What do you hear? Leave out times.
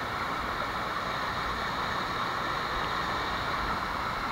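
Mountain stream rushing steadily over a small rocky cascade, a continuous even wash of water noise.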